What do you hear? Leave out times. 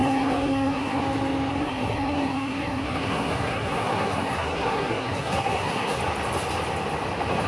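Express train coaches rushing past at about 110 km/h, a loud, steady roar of wheels on rail with some clatter.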